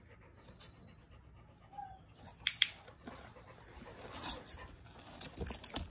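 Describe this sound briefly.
A large dog panting, with metal collar tags and leash hardware jingling and a few sharp clinks.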